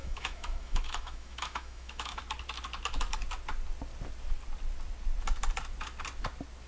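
Typing on a computer keyboard: irregular runs of key clicks, thickest in the middle, over a steady low hum.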